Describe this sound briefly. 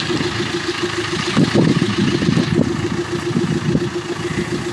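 Off-road 4x4's engine running steadily.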